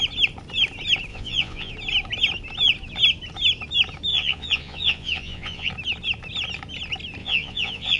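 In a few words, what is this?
chick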